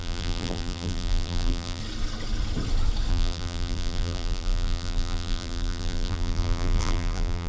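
Water trickling and splashing in a boat's live-bait tank as a bait fish is netted out, over a steady low rumble, with a short click about six and a half seconds in.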